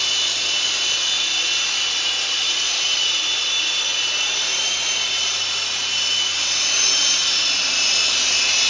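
Esky Big Lama coaxial RC helicopter's electric motors and twin rotors whining steadily in flight, with a low hum beneath. The whine falls slightly in pitch near the end as it winds down.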